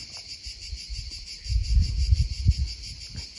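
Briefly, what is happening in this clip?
Steady high shrilling of insects, pulsing evenly throughout.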